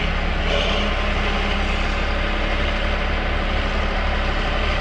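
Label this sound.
engine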